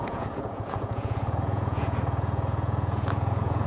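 Yamaha MT-15's single-cylinder engine running steadily under way, a low drone with a rapid even firing pulse.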